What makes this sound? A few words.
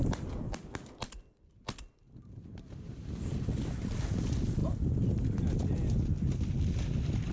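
shotgun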